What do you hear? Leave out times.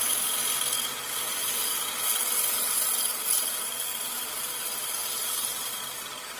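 Wood lathe spinning a small wooden cylinder while a hand-held turning chisel cuts it: a steady rasping over the motor.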